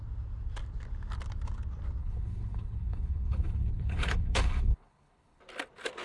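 A loud low rumble swells for about five seconds and then cuts off suddenly. Over it, and in the quiet after it, come the sharp clicks and clacks of a cassette being loaded into a portable boombox's tape deck and its keys being pressed.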